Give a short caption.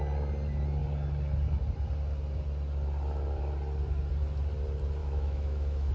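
Steady low hum of an idling engine, even in pitch and level.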